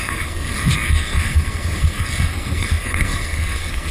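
Wind buffeting the microphone as an uneven low rumble, with a couple of faint, sharp clicks about a second in and again about three seconds in.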